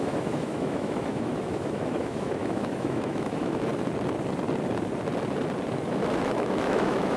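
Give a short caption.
Boat under way on open river water: a steady rushing of wind buffeting the microphone and water along the hull.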